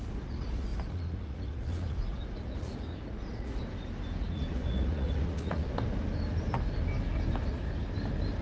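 Caged songbirds chirping with short scattered calls over a steady low hum, with two sharp clicks about five and a half seconds in.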